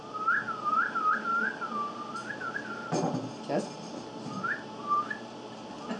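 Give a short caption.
A woman whistling through her lips in imitation of birdsong.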